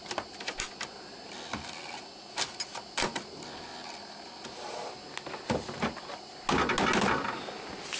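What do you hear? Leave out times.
Scattered plastic clicks and knocks from an IBM laptop and its removable bay drive being handled.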